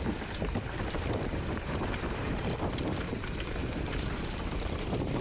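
Wind buffeting the microphone over the rumble of a Giant Trance 29er mountain bike's tyres rolling fast on dry dirt and leaf litter, with many small clicks and rattles from the bike over the rough trail.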